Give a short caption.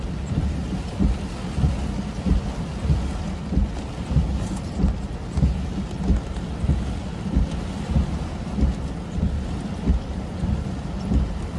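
Rain drumming on a car's roof and windshield, heard from inside the cabin as a steady low rumble. The windshield wipers sweep through it.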